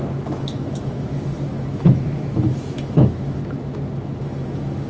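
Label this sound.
knocks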